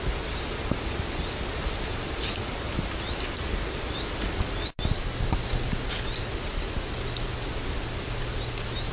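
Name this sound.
outdoor ambience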